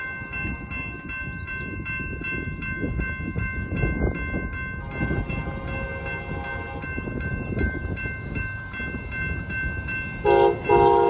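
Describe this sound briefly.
Railroad crossing bell ringing steadily while a passing Amtrak San Joaquin passenger train sounds its multi-note horn.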